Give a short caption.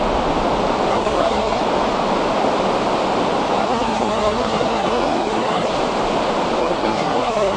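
Pacific surf breaking on a sandy beach: a steady, unbroken wash of waves with no single crash standing out, and wind rumbling on the microphone.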